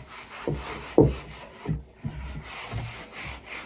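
Soft microfiber cloth rubbing back and forth over a wooden cutting board, buffing excess spoon butter off the freshly conditioned surface, with a few brief bumps.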